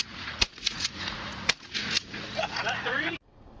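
A string of gunshots, three loud sharp reports and some fainter ones, spaced roughly half a second to a second apart over a steady rushing noise, with a man's voice near the end. It all cuts off abruptly about three and a half seconds in.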